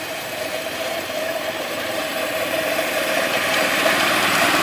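Engine of a small yellow miniature-railway locomotive running as it hauls a carriage of riders along the track, growing steadily louder as it approaches.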